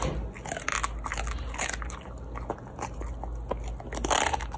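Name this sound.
dog chewing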